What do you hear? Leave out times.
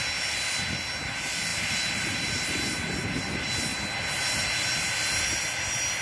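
Small business jet's twin rear-mounted jet engines running at low taxi power.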